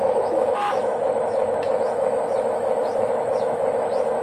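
A bird repeating short falling chirps, about two a second, over a steady whirring hum.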